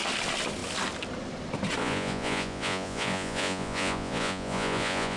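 Ice and fish being shifted about in a plastic cooler: a rushing crunch of ice, then a quick string of sharp clacks, about three a second.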